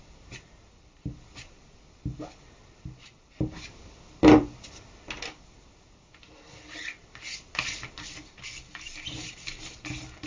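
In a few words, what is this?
paint spreading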